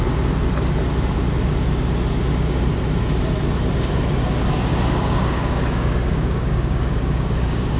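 Steady low drone of an Infiniti G35's V6 engine and the road, heard from inside the car's cabin.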